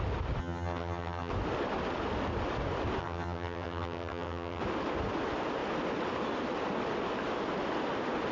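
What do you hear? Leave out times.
Fast, shallow river water rushing over riffles, a steady rushing noise.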